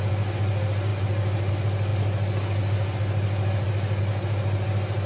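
Tomato sauce with potato chunks bubbling and sizzling in a skillet, over a steady low hum.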